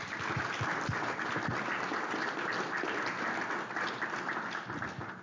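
Audience applauding with dense, sustained clapping that thins out over its last second and then cuts off abruptly.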